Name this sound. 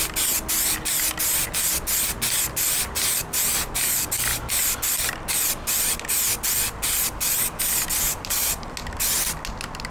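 spray can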